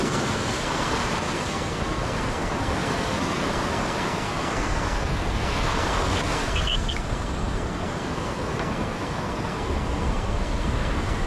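Gulf surf washing up a sandy beach: small waves breaking and running up the sand in a steady wash that swells louder twice, about half a second in and again around five and a half seconds in.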